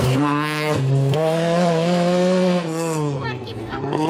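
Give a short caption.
Rally car engine revving hard on a gravel stage, its pitch climbing and dropping again and again as the driver works through the gears and lifts for the bends.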